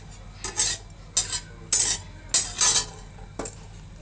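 Flat steel spatula scraping and stirring in an aluminium kadhai with a little hot oil and bay leaves: about six short metal-on-metal scrapes, roughly one every half second or so.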